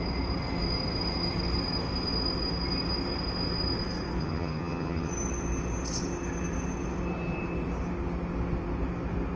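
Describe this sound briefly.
JR West 103 series electric train on the Kakogawa Line, running with a steady low hum and rumble.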